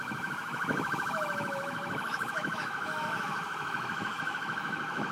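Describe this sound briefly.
Emergency vehicle siren sounding continuously over road noise.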